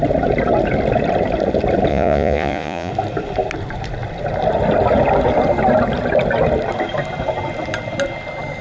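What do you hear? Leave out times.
Scuba regulator exhaust bubbles recorded underwater.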